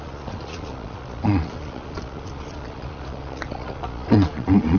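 Close-up chewing of a bite of toasted grilled cheese Spam sandwich: soft, wet mouth clicks of chewing. Two short hums of the voice break in, about one and a half seconds in and again near the end.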